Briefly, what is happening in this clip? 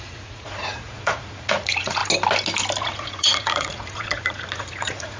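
Serving spoon and cutlery clinking against plates and a metal pan.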